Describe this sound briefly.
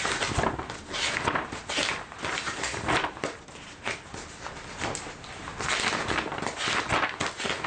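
Pages of a glossy magazine being turned and handled one after another: a continual run of crisp paper rustles and crackles.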